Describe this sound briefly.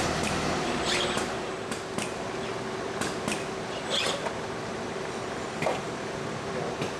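Industrial robot's servo motors giving four rising-and-falling whines as the arm moves, over a steady machine hum.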